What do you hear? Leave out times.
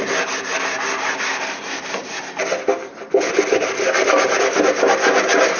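Microfiber towel rubbing briskly over the primed sheet metal of a car's engine bay, wiping it down before sanding.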